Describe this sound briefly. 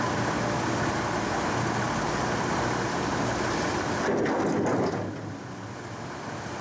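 Harbour crane's machinery running with a loud, steady mechanical drone.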